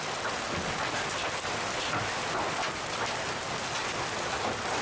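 Heavy hail, with stones up to golf-ball size, pelting down in a dense, steady clatter of many small sharp impacts.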